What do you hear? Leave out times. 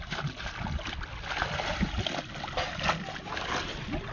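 Shallow water splashing and sloshing irregularly as a person wades at the water's edge and dips a landing net and a cloth fish bag in and out.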